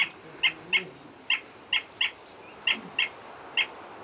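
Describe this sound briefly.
Andean flicker calling.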